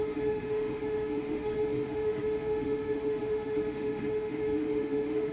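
Moderus Beta MF20AC low-floor electric tram running along its route, a steady whine holding one pitch over the continuous rumble of wheels on the rails.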